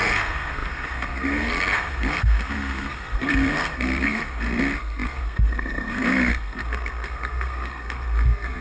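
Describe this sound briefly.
Yamaha YZ250 two-stroke dirt bike engine.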